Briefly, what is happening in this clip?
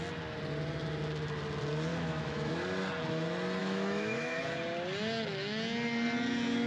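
Several vintage two-stroke snowmobile engines running and revving together, their pitches rising and falling over one another.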